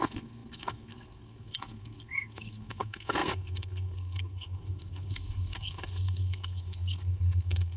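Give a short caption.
Scattered clicks, knocks and rustles of hands working tools and electric fence wire and tape at a fence post.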